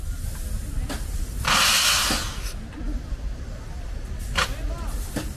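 Outdoor ambience with a steady low rumble, broken by a loud hiss that lasts about a second from about one and a half seconds in. Shorter hissing bursts come before it and again twice near the end.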